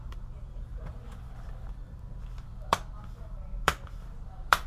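Plastic clips of a laptop's screen bezel snapping into place as the bezel is pressed onto the lid by hand: sharp single clicks, three loud ones about a second apart in the second half, with fainter ticks before them.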